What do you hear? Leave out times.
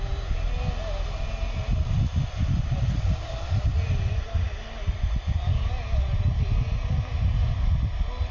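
A portable Aditya radio held up close and switched on loud, giving out a dense, distorted broadcast buried in static, with a faint wavering voice in it.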